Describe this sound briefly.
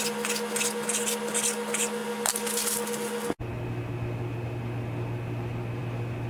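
Kitchen work sounds across several cuts: first a run of sharp knocks and handling on a wooden cutting board.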